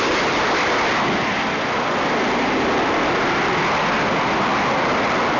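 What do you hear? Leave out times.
Jet engines of a B-2 Spirit bomber flying over.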